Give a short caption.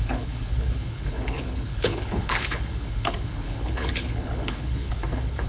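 Irregular light clicks and taps of hands working the thread guides of a Singer M1605 sewing machine while threading the upper thread, over a faint low hum.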